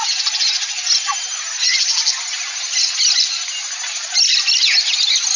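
Small birds chirping and twittering in quick high-pitched bursts, busiest about one and a half, two and a half and four and a half seconds in, over a steady high-pitched hiss.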